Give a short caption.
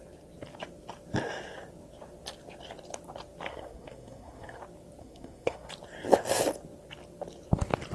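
A child eating jjajangmyeon (black bean noodles) close to the microphone: irregular slurps of noodles and chewing, broken by sharp clicks, with a faint steady hum underneath.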